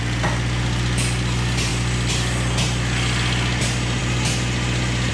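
A steady low machine drone runs throughout, with short sharp knocks about every half second.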